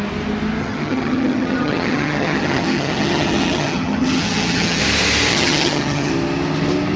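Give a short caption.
Historic race car engines running on the circuit, their pitch climbing steadily as they accelerate.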